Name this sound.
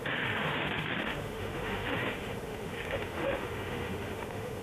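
wind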